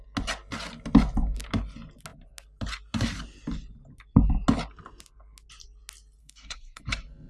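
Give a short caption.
Close-miked crunching of crispy fried food as it is crumbled by hand over rice and chewed.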